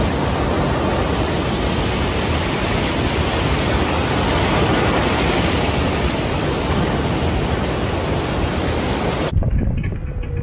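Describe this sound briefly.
Surf washing up on a sandy beach: a steady rush of waves with wind on the microphone.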